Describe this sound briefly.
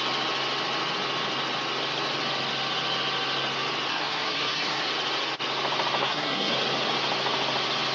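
Robinson R44 helicopter in steady powered flight heard from inside the cabin.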